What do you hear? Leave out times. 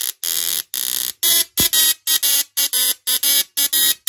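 Tesla coil's spark discharge buzzing harshly in quick runs of short pulsed notes that change pitch like a tune, broken by short silent pauses.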